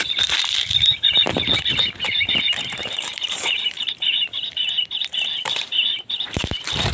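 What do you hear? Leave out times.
Quail calls from a battery-powered bird caller used as a lure.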